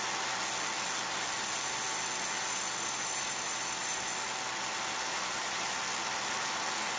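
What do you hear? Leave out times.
Angle grinder running steadily while the metal spade terminal of a microwave door interlock switch is held against the edge of its spinning disc, grinding the terminal narrower.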